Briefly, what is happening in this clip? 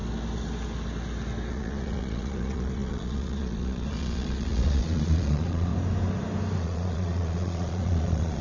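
A heavy engine runs with a steady low hum.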